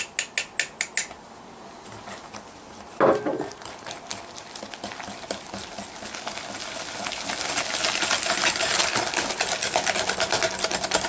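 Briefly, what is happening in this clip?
A utensil mixing ingredients in a bowl.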